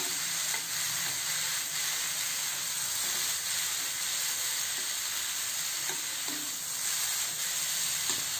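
Boiled moong dal being stirred into hot oil and tempering in a pan: a steady sizzle with the light scrape of a steel spoon against the pan as the dal is mixed.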